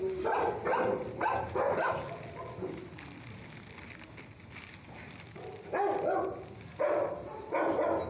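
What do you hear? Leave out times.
Dogs barking in shelter kennels, in short scattered bursts.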